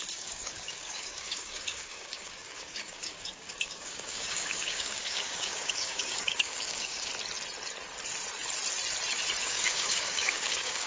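Masala-coated fish pieces sizzling and crackling in hot oil in a large kadhai, the sizzle growing louder in two steps, about three and a half seconds in and again about seven and a half seconds in, as more pieces are dropped in.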